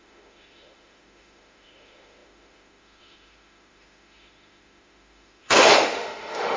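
A single 9mm pistol shot about five and a half seconds in, loud and sharp, followed by a long echoing tail that swells again about a second later before dying away.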